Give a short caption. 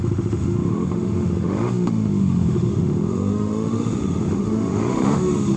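Small 125 cc motorcycle engines running and being raced.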